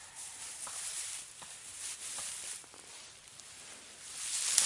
Rustling Grass 1
grass by the river
grass, river